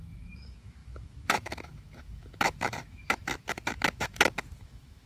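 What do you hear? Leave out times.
Small saw blade of a Swiss Army-style pocketknife sawing into a wooden fork blank, cutting the slots between the tines: runs of quick back-and-forth strokes broken by short pauses.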